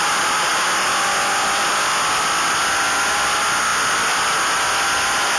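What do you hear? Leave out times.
Racing motorcycle at speed, recorded onboard: its engine note rises and falls with the revs under heavy wind rush on the microphone.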